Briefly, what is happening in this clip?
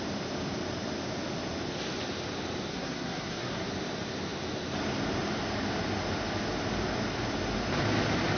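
Be Quiet! Silent Wings 4 Pro 120 mm PC fans running in a small case and stepped up through rising speeds from about 1220 RPM. A steady rush of air grows louder in steps.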